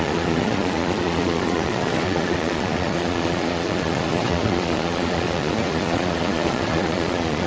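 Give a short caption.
Mountain river rapids rushing over boulders: a steady, unbroken wash of water noise.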